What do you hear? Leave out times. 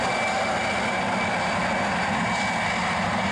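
Airbus A319-111's CFM56 jet engines spooling up for the takeoff roll.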